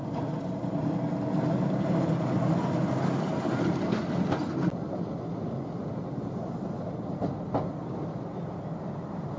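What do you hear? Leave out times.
Vintage double-deck electric tram running on street track.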